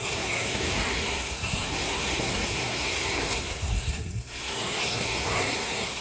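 Cordless drill drilling into a staybolt in a steel locomotive firebox side sheet, its motor whining and dipping in pitch under load. It stops briefly about four seconds in, then starts again.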